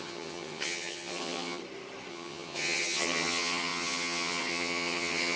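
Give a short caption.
Pressure washer spraying water onto a truck's cab.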